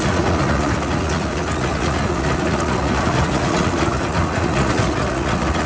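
Boat's outboard motor idling, a steady low rumble with no let-up.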